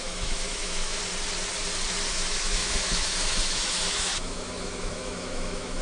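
Seasoned fish fillets sizzling in hot oil in a nonstick frying pan, a steady hiss that cuts off abruptly about four seconds in, leaving a faint low hum.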